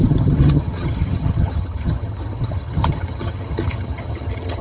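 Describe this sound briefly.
Handling noise of interior trim work: scattered clicks and knocks of plastic trim and a cable being pushed into the floor channel, with dull low bumps.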